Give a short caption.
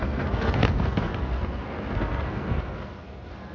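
Wind buffeting the microphone of a moving motorcycle: a heavy, rumbling rush that swells and eases, mixed with the bike's running and road noise.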